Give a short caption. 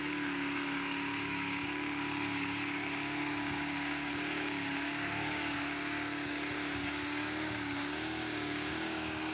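Lifted Chevy mud truck's engine revving up.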